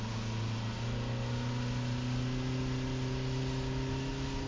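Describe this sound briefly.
A boat's outboard motor throttling up.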